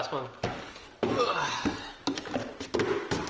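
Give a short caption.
Empty cardboard shipping boxes being handled and set down on a table, giving a run of hollow knocks and thunks. Voices come and go.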